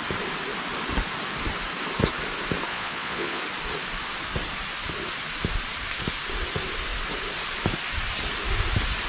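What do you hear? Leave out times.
Steady hiss of rushing water from the waterfalls.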